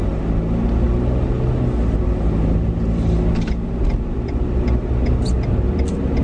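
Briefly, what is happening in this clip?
Car engine and tyre rumble heard from inside the cabin while driving.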